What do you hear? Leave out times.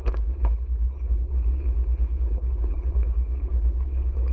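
Wind rushing over the microphone of a bicycle-mounted GoPro while riding: a steady, heavy low rumble, with occasional sharp clicks and knocks.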